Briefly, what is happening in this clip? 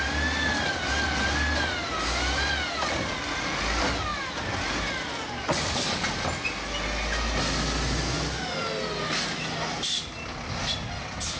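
Mini Rapid Rail side-loader garbage truck's engine revved in neutral, its pitch rising and falling over and over.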